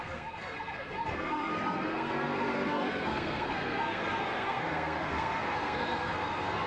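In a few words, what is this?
siren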